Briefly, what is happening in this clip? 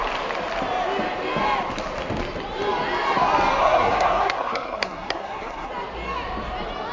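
Arena crowd during a kickboxing bout: many overlapping voices shouting and cheering, none of it clear speech. A few sharp thuds are heard as blows land.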